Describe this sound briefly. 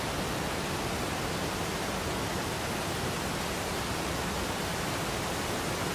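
Steady rushing white-noise sleep sound, an even hiss across the whole range.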